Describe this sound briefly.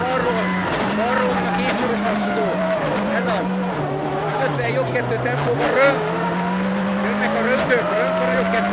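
Ford Focus WRC rally car's turbocharged four-cylinder engine heard from inside the cockpit at stage pace, held high through quick gear changes.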